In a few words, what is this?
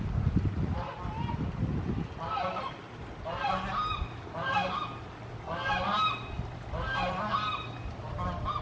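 goose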